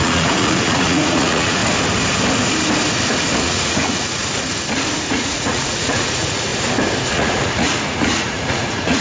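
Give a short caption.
EP1M electric locomotive passing with its passenger train.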